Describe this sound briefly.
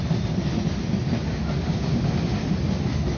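Container freight train's loaded flatcars rolling past: steady, loud wheel-and-rail noise with no break.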